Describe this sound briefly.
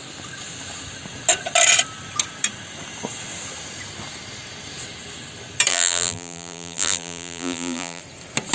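Metal pots, lids and plates clinking and knocking against each other as they are washed by hand.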